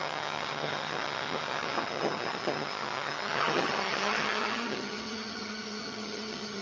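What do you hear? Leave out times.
Electric quadcopter's motors and propellers whining steadily, with wind rush, heard from the craft's onboard camera.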